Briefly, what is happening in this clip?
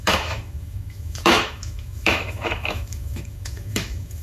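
Scattered sharp clicks and knocks of a screwdriver and small carburetor parts being handled on a workbench as the electric choke is unscrewed from an ATV carburetor, about a dozen spread out, over a steady low hum.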